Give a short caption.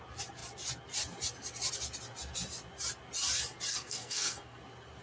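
Paintbrush loaded with acrylic paint scraping and swishing across a stretched canvas, in three runs of quick short strokes with brief pauses between them.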